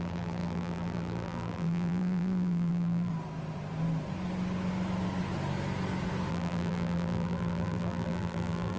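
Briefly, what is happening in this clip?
Lamborghini Sián FKP 37's V12 engine running at low revs.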